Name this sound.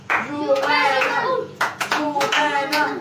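children clapping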